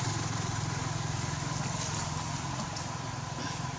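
An engine running with a steady low drone and a fast, even pulse, fading gradually as it goes.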